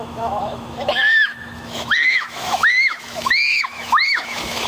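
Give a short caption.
A boy giving a series of short, high-pitched screams as a bucket of ice-cold water is dumped over his head.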